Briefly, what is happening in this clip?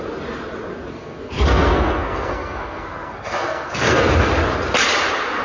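Inline hockey play: the puck and sticks strike and thud against the rink boards.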